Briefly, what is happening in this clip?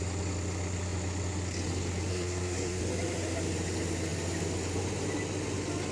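Diesel engines of Komatsu hydraulic excavators running at a steady speed: a constant low drone.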